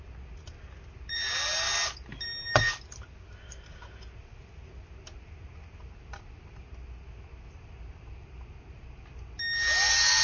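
Small drill with a tiny bit whirring in two short bursts of about a second each, one near the start and one near the end, each spinning up as it starts, drilling out the plastic rivets that hold a laptop keyboard in place. A sharp click follows the first burst.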